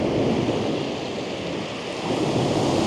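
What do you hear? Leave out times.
Small waves breaking on a shingle beach.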